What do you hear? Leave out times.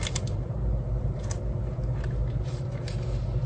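Trading cards and their plastic sleeves being handled: scattered light clicks and rustles over a steady low hum.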